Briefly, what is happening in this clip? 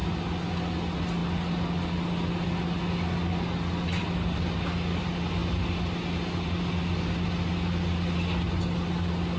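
Interior running noise of a Yui Rail (Okinawa Urban Monorail) rubber-tyred straddle-beam monorail car moving along its elevated guideway: a steady low hum with a couple of faint clicks.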